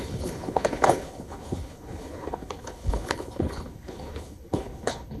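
Rustling and scattered small clicks and knocks of things being handled, the strongest cluster about half a second in.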